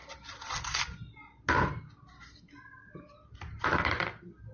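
A knife scraping on a plastic bead mould, then a single sharp knock. Near the end comes a quick run of knocks as the moulded piece of clay is knocked out of the mould onto a wooden table.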